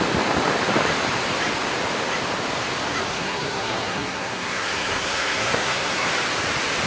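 Ocean surf breaking and washing around coastal rocks: a steady rushing hiss that dips slightly midway.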